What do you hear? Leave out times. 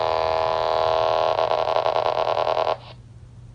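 Paging data transmission on 27.255 MHz heard through a handheld CB radio's speaker.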